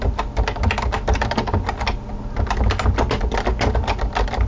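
Typing on a computer keyboard: quick, irregular key clicks as a command is typed, with a short pause a little past the middle.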